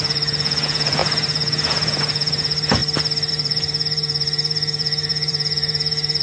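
Crickets chirping in a steady high trill over a low steady hum, with a faint click about halfway through.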